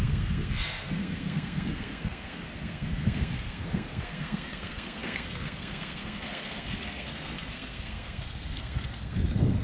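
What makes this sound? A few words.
wind noise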